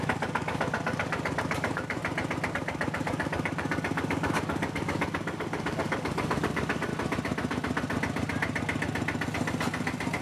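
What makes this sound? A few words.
engine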